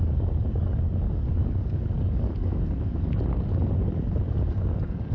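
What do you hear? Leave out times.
Gasoline-engined Club Car golf cart driving along a paved road, its engine running steadily, with wind buffeting the microphone.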